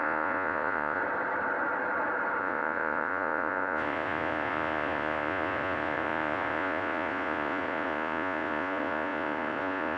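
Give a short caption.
Sanken single-tub automatic washing machine in its spin-dry cycle, the drum spinning with a loud, steady motor and drum sound. The spin is now working after the spring was replaced.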